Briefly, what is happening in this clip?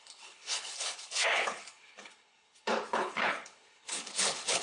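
Kitchen knife cutting the rind off a whole pineapple on a wooden cutting board.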